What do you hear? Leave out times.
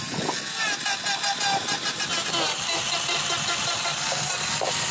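Angle grinder with a sanding disc running against the edge of a helmet shell, grinding the visor opening smooth.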